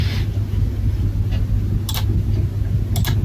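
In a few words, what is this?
keyboard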